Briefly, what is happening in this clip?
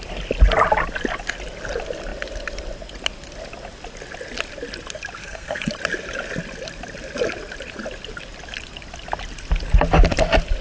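Muffled sloshing and gurgling of water around a camera held at and just under the sea surface, with scattered small clicks.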